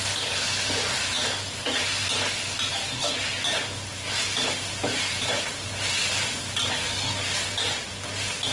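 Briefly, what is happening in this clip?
Chicken and tomato frying in a wok over a gas burner: a steady sizzle.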